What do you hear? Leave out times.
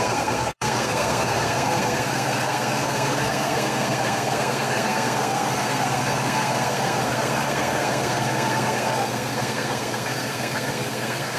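Milling machine running with an end mill taking a roughing cut about 2 mm deep into the side of a metal plate, a steady machining sound over the motor's hum.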